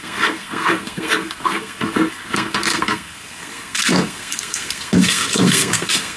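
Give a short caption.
Hands working on the rear wiper motor and its spindle: irregular clicks, taps and knocks of small hard plastic and metal parts being handled, with some rubbing in between.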